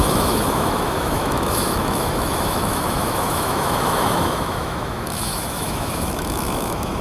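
Steady rushing noise of surf on the beach, with wind on the microphone.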